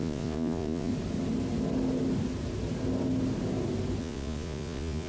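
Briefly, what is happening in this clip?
A steady low hum of background noise, with no distinct events.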